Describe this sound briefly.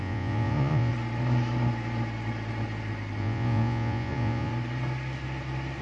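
Car exhaust running right at the microphone: the engine idles.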